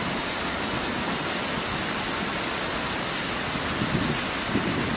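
Heavy downpour falling steadily, an even hiss of rain with no breaks.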